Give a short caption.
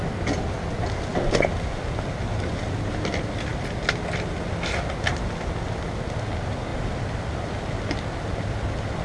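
Steady low hum and faint hiss of food cooking on a propane grill's griddle.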